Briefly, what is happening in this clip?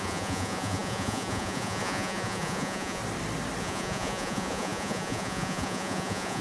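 Mori Seiki ZT1500YB CNC lathe cutting a part under flood coolant: a steady machining noise of spindle, tool and spraying coolant.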